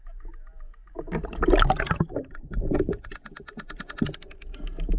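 Water splashing and sloshing around a camera held at the waterline, loudest in a splash about one and a half seconds in. Through the second half a rapid, even clicking runs at about ten ticks a second.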